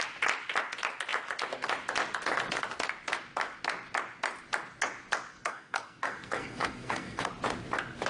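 A small audience applauding, with one clapper close by giving sharp, steady claps about three to four a second over fainter clapping from others; it dies out about a second before the end.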